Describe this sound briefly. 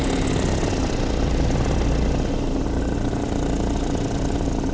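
A paramotor's engine and propeller running steadily under power in flight, with wind rushing over the microphone.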